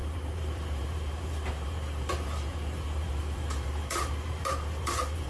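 A spoon clinking and scraping against a metal wok as chicken pieces are stirred: a few faint clicks, then several sharp knocks in the second half, over a steady low hum.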